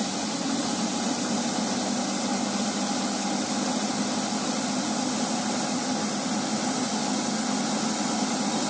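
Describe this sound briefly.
Vishal 435 combine harvester running steadily while unloading wheat grain through its auger.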